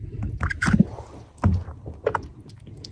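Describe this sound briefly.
Kitten lapping water from a glass bowl: a run of small, irregular wet clicks.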